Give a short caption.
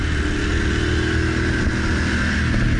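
Motorcycle engine running under way, its revs rising and falling again and again with throttle and gear changes, over a steady rush of wind noise.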